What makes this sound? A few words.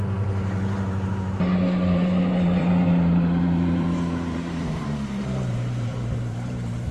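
jet ski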